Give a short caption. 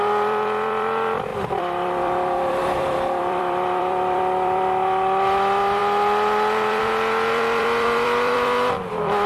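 2006 Lamborghini Gallardo's V10 engine through a Fabspeed aftermarket exhaust, heard while driving at highway speed: a steady, loud exhaust note whose pitch rises and falls gently, broken by a few brief dips.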